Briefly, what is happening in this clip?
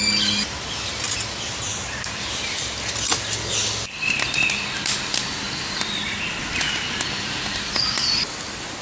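Forest ambience with birds chirping, and a few sharp clinks and knocks as clay roof tiles are set into a clay kiln.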